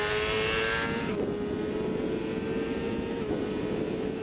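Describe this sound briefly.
BMW sportbike's inline-four engine at race pace, heard onboard: its pitch falls and climbs through corners.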